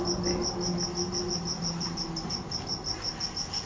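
A cricket chirping in a steady, rapid train of short high pulses, about seven a second. Under it, a low steady hum fades out about two seconds in.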